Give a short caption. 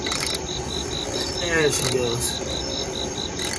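Insects chirping steadily in fast, even pulses. Over this come a few sharp clicks and short creaks as a cap-type filter wrench on an extension bar loosens the plastic oil filter housing.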